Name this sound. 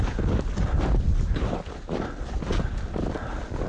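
footsteps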